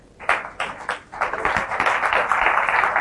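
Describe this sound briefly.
Audience applauding.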